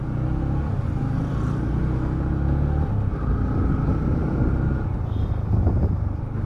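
Yamaha motorcycle engine running at low road speed, heard from the rider's seat with a steady low engine note. The note changes about two and a half seconds in.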